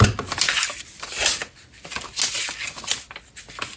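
Pages of a paper instruction booklet being flipped by hand: a run of short papery flicks and rustles, with a soft bump about a quarter second in.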